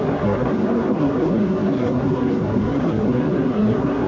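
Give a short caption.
Motorized rail works trolley (drezine) running along the track: a steady mix of motor and wheel-on-rail noise.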